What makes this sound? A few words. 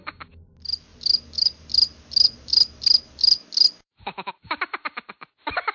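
chirp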